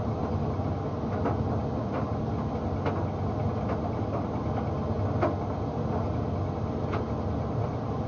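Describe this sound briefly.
Hoover Visiontech Infinity VTV581NC tumble dryer running a Rapid 40 drying program. The motor and fan give a steady hum as the drum turns a bathmat, with occasional light taps at irregular moments.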